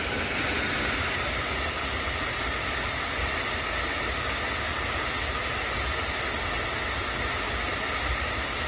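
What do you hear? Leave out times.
Freight train of tank wagons behind a Bombardier TRAXX class 186 electric locomotive passing close by.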